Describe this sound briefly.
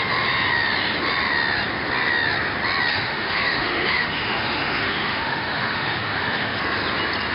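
Wild birds calling steadily in the background, with many short calls overlapping.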